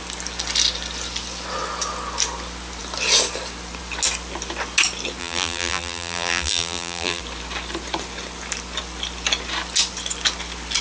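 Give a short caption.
Close-miked sounds of someone eating king crab legs.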